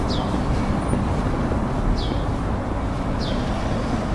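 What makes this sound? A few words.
footsteps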